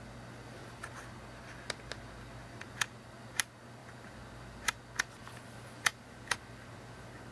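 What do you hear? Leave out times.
Camera handling noise picked up by the camera's own microphone.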